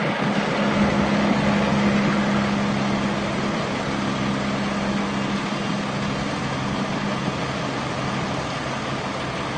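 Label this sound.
helicopter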